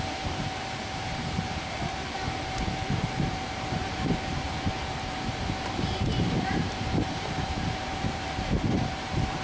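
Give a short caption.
Wind buffeting the microphone over the low rumble of an approaching CN diesel freight locomotive.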